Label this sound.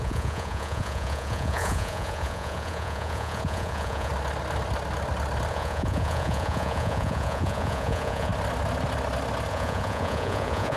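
truck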